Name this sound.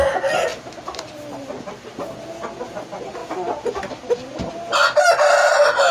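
rooster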